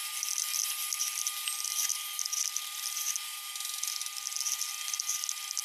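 Lemon halves squeezed in a hand-held metal lemon press, with the juice dripping into a plastic electric kettle: faint, irregular squelches and patter.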